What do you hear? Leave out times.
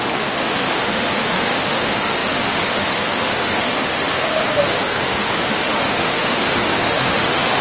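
Steady rush of a mountain river and small waterfalls in a rock gorge, a dense even sound with no separate splashes.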